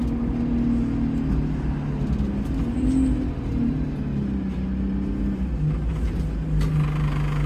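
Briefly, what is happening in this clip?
Go-Ahead London bus SE64's engine running on board while the bus is under way; the bus has a leaking turbo.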